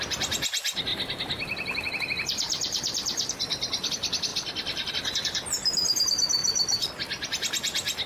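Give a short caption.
Red siskin singing: long runs of rapid, high twittering trills and buzzy notes, broken by short pauses, over a steady rushing background noise.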